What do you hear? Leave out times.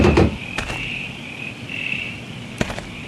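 Night-time crickets chirring steadily in one high note.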